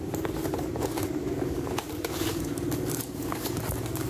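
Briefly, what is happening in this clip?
Cardboard box and paper packaging being handled, rustled and crinkled while a bike helmet is unboxed, with many short crackles and scrapes. A steady low hum runs underneath.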